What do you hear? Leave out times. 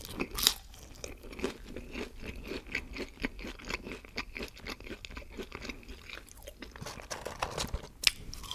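A person chewing French fries and burger close to the microphone: steady crunching and many sharp wet mouth clicks, with louder spells of crunching several times.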